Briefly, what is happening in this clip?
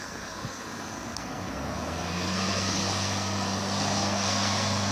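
Car driving past.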